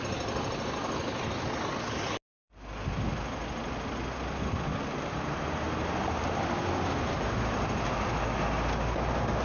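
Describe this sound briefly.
City street traffic.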